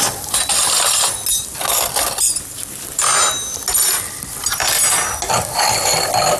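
Serving utensils clinking and scraping against china plates as food is dished up, a quick run of knocks and clinks, some with a short high ring.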